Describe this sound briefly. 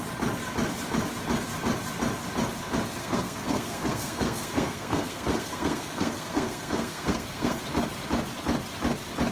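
Sheet-metal stamping press running continuously.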